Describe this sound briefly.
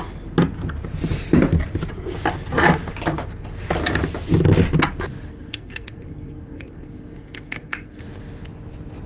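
Handling and assembly of 3D-printed plastic dust-shoe parts and pliers: a run of sharp clicks, taps and short scrapes.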